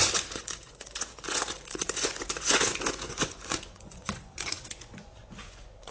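Plastic cello-pack wrapper of a pack of football trading cards being torn open and crinkled by hand: irregular crackling rustles, loudest about half a second in and again about two and a half seconds in, thinning out near the end.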